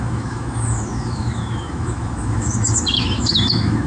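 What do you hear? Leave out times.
Small birds chirping and twittering on and off, with several quick falling whistles, over a steady low rumble.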